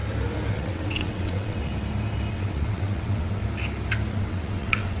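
Eggs being cracked and opened over a glass bowl: a few short, sharp clicks of shell over a steady low hum.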